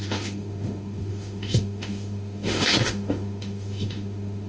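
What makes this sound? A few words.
knife chopping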